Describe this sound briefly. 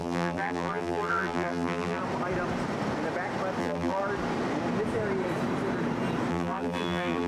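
Steady mechanical din of a distribution warehouse's conveyor system and machinery, with a continuous low hum and indistinct voices mixed in.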